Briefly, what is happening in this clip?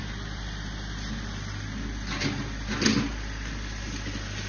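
John Deere 3025E compact tractor's three-cylinder diesel engine running steadily as it clears brush with its loader.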